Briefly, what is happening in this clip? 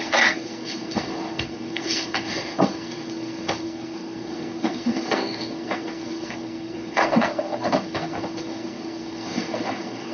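Scattered clicks and knocks from LED flood lights and their hardware being handled and fitted onto an aluminium light bar.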